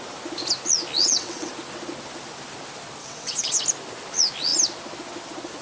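Japanese wagtail singing: two short phrases of quick, high, sliding notes, the first about half a second in and the second about three and a half seconds in.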